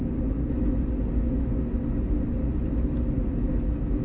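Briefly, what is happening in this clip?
Steady low drone inside the passenger cabin of an Airbus A321neo, with a few faint steady hum tones over it.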